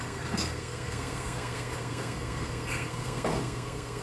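A few light knocks and clatters as things are handled on a workbench: one about half a second in and two close together near three seconds. A steady low hum runs underneath.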